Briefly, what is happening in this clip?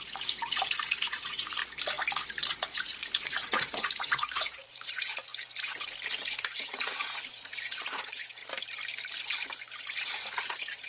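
Kitchen tap water running and splashing into a stainless steel bowl of beef bones and ox-foot pieces as gloved hands rinse them, with irregular splashes and small knocks of bone against the bowl.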